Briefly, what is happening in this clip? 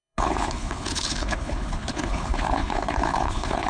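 Golden retriever walking along an asphalt road carrying its own leash.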